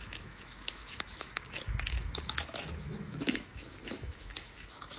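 Pet prairie dog nibbling and chewing a small dry snack held in its paws, close to the microphone: irregular sharp crunches and clicks, with a low dull rumble of handling about two seconds in.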